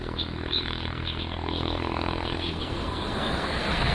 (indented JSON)
{
  "title": "北竿大道, Beigan Township - Birdsong",
  "date": "2014-10-13 12:08:00",
  "description": "Birdsong, Traffic Sound",
  "latitude": "26.22",
  "longitude": "119.99",
  "altitude": "79",
  "timezone": "Asia/Taipei"
}